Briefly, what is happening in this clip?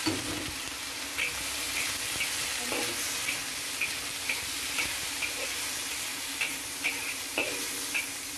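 Chopped string beans stir-frying in a black wok: a steady sizzle, with a metal spatula scraping and tapping against the wok in two long runs of quick strokes.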